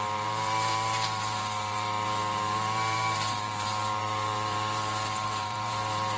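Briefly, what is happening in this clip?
Backpack brush cutter's small engine running fast as its blade cuts through tall grass, its pitch rising and falling slightly over and over.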